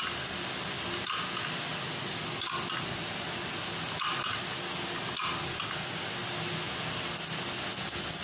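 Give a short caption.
Gathiya sev batter pressed from a sev maker into hot oil in a frying pan, the oil sizzling steadily as the strands fry.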